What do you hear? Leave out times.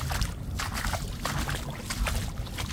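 Water of a flooded stream rushing and splashing, with many irregular small splashes over a low rumble.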